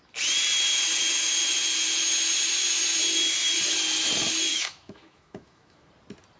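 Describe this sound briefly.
Cordless drill-driver running under load as it drives screws through a plate into the wood of an aquarium root.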